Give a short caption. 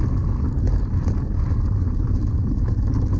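Wind buffeting the microphone of a camera riding on a cyclocross bike, mixed with tyre rumble over bumpy grass: a loud, steady low rumble.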